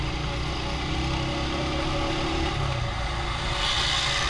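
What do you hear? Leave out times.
Motorcycle engine and road noise from riding through busy city traffic.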